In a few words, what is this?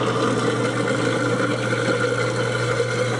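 garbage disposal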